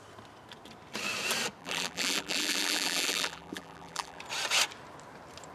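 Ryobi cordless drill run in a few short bursts, the last and loudest about a second long, finishing pilot holes in a travel trailer's thin corrugated sidewall.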